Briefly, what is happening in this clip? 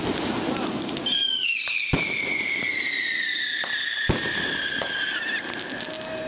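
Consumer fireworks going off.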